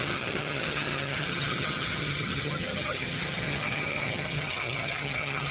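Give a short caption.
Diesel engine of a heavily loaded Ashok Leyland 12-wheel truck running steadily at a standstill.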